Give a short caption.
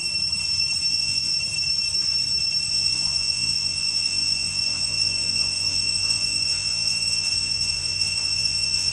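Cicadas droning in the trees: a loud, steady, high-pitched whine that holds one pitch without a break.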